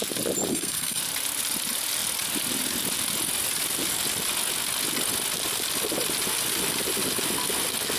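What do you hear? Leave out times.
Wind buffeting the microphone of a handlebar-mounted camera on a moving bicycle, with a fluctuating rushing noise from the ride and road.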